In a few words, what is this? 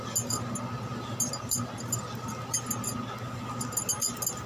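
knitting needles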